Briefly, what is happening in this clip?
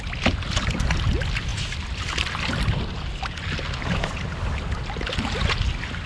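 Wind buffeting the microphone as a steady low rumble, over choppy water lapping against a kayak hull, with many scattered small splashes and knocks.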